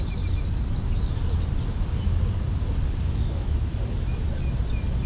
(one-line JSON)
{"title": "Villeray—Saint-Michel—Parc-Extension, Montreal, QC, Canada - Parc Jarry", "date": "2022-05-20 10:03:00", "description": "Recorded with Usi Pro at Parc Jarry with Zoom F3", "latitude": "45.54", "longitude": "-73.63", "altitude": "51", "timezone": "America/Toronto"}